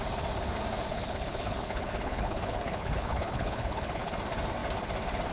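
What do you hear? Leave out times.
Old Clark forklift's engine running steadily while it holds a marble sculpture on its forks.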